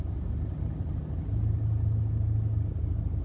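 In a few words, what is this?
car engine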